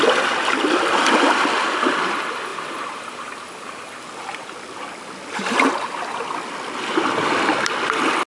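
Seawater trickling and gurgling around a rock pool, louder at first, fading in the middle and swelling again, with two sharp clicks near the end before the sound cuts off abruptly.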